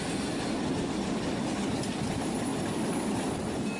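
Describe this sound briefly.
Narrow-gauge steam locomotive 99 731 and its train running: a loud, even rumble of wheels and running gear.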